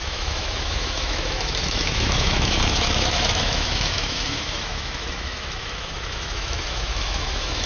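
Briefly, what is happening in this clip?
Live-steam garden-scale locomotive running.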